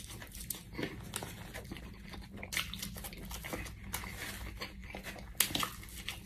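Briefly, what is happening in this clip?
Close-up chewing and mouth sounds of a man eating sauced boneless chicken wings, with irregular small clicks and crunches throughout.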